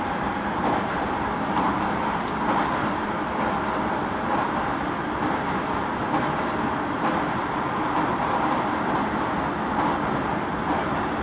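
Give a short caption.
Onboard running sound of a JR 211 series 5000-number electric multiple unit, heard inside the motor car KuMoHa 211-5009: a steady rumble of wheels on rail with a faint motor and gear whine.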